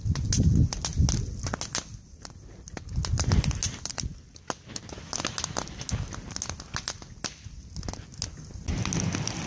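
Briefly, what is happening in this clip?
Wood campfire crackling, with many sharp, irregular pops and a few heavier low thuds.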